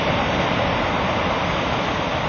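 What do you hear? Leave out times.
Freight train passing.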